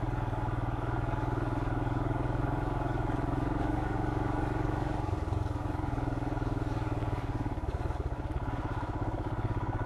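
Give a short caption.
The 2020 Royal Enfield Himalayan's 411 cc single-cylinder engine running steadily at low trail speed.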